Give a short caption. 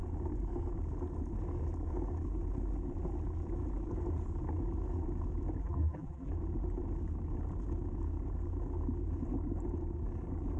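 Steady, loud rumble of wind buffeting a rider-worn camera's microphone, mixed with the tyre noise of a mountain bike rolling over a dirt track.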